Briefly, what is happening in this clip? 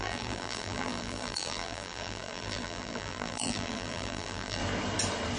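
A metal fork clinking against a steel pot while stirring noodles.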